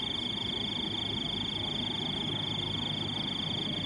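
A frog's high-pitched continuous trill, unbroken until it cuts off near the end, with a fainter pulsing call above it.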